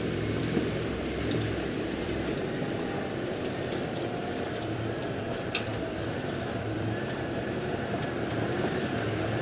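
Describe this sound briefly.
A four-wheel drive vehicle driving along a track.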